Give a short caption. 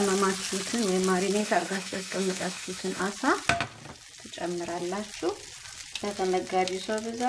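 Hot fat sizzling in a non-stick frying pan.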